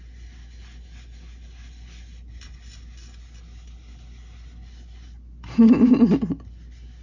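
Blending brush rubbing ink onto paper, a faint scratchy brushing. About five and a half seconds in there is a brief, louder vocal murmur.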